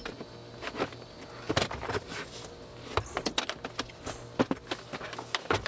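Irregular plastic clicks, knocks and rattles of a Graco Affix booster seat being handled as its base is turned over and its high back fitted back on, with sharper clicks about two seconds in and near the five-second mark.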